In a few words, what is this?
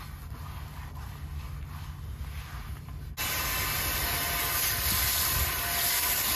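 hose spray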